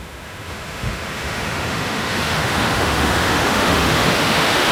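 A small ocean wave breaking on a sandy beach and washing up the shore, its rushing hiss swelling from about half a second in to its loudest near the end.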